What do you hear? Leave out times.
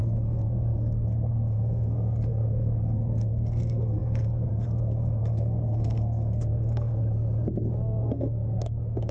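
Boat engine running steadily at one constant pitch, with scattered light clicks and knocks over it.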